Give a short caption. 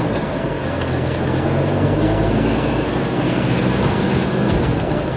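Fiat Ducato-based motorhome driving slowly through town, heard from inside the cab: a steady diesel engine hum and road noise.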